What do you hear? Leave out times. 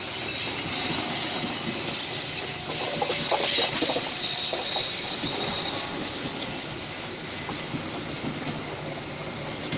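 Passenger train coaches rolling past close by on a curved track, the wheels clattering steadily over the rail joints with brief squeals in places.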